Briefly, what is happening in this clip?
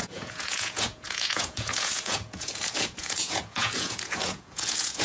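Crunchy foam-bead slime being poked, pressed and squished by hand, crackling and crinkling in bursts.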